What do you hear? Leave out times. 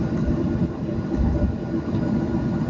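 Inside the cabin of a Boeing 737-700 on the ground: a steady drone of its CFM56 turbofan engines with a continuous whine, over a low rumble from the aircraft rolling on the pavement.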